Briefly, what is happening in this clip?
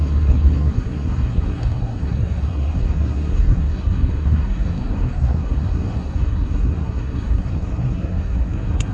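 Steady low outdoor rumble that rises and falls slightly.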